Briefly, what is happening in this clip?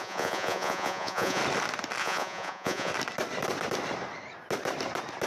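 Aerial display fireworks going off in a dense barrage.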